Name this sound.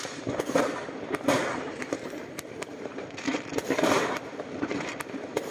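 fireworks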